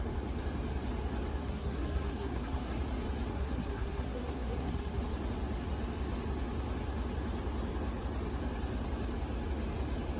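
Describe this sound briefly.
16V280ZJA V16 locomotive diesel engine idling, a steady, deep sound that does not change.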